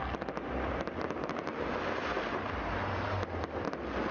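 Aerial fireworks bursting and crackling, with clusters of sharp rapid crackles near the start, about a second in, and again late on, over a constant dense rumble of shell explosions.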